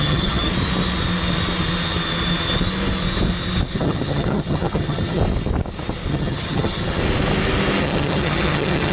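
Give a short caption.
Multirotor drone's electric motors and propellers buzzing steadily in flight, heard from on board the craft, the pitch shifting briefly a few times with throttle changes. Gusts of wind rumble across the microphone in patches.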